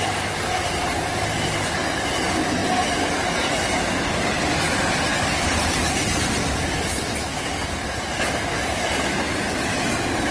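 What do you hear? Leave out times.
Diesel freight train approaching and passing at speed.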